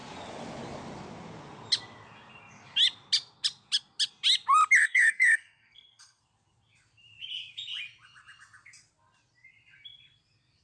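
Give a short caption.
A young white-rumped shama, just out of its spotted juvenile plumage, sings in loud bursts. A run of quick sharp notes comes first. After a pause a longer phrase follows.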